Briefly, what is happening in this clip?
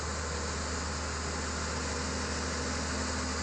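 Foton single-drum vibratory road roller's diesel engine running steadily as the roller works over wet soil, with a deep steady hum.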